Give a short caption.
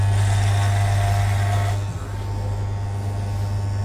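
Freshly oiled electric hair clippers buzzing steadily as they trim the hair at the sides, swelling louder at times as they work close to the ear.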